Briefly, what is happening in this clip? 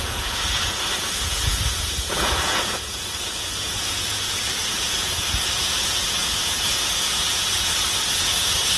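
Handheld gold bengal stadium flare burning with a steady hiss.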